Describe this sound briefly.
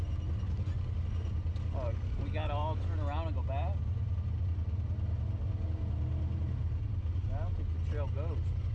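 Honda Talon side-by-side's parallel-twin engine running at low speed.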